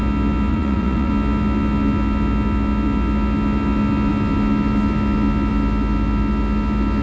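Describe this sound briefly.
Airbus A320's jet engines and airflow heard inside the cabin in flight: a loud, steady drone with a constant low hum and a higher whine over a rushing noise.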